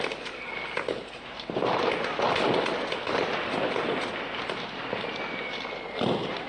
Haaksbergen, Nederland - New Years Eve 1988-1989
I was going through a box of old cassettes when I found this low fidelity recording I made on new years eve 1988 from my bedroom window when still living at my parents place.
I don't know the recording specs anymore. It was a consumer cassette player with two completely different mics.